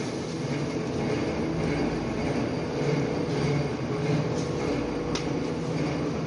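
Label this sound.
factory machinery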